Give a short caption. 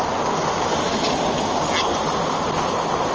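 Small waterfalls pouring into a rocky mountain pool.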